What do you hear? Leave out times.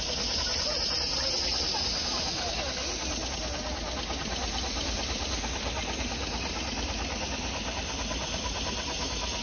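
Scale-model steam traction engine on the move, its steam hissing steadily over a low rumble.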